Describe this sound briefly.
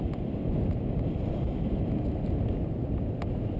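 Mountain bike descending a dirt trail at speed, heard from a helmet-mounted camera: a steady low rumble of wind on the microphone and tyres rolling over dirt.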